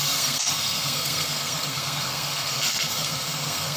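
A metal spatula scraping and knocking against a metal kadai while pointed gourd pieces are stirred in frying oil, with a sharp clink about half a second in and another scrape near three seconds. A steady low mechanical hum runs underneath.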